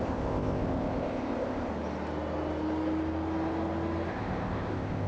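An engine running close by, loud, over a steady low rumble, its tone climbing slowly until about four and a half seconds in.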